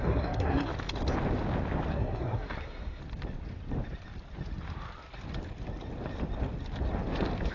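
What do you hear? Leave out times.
Mountain bike rattling and clattering down a rough, stony singletrack, tyres knocking over rocks in a rapid, irregular patter over a steady low rumble.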